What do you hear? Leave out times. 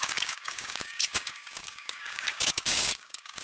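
Tools and bolts being worked on a steel tractor subframe from underneath: scattered clicks, rattles and scraping.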